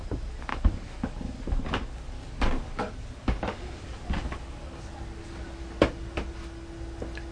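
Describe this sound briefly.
Irregular knocks and clicks from wooden cabin doors and their latches being opened, and from a handheld camera being handled while walking through, over a low rumble.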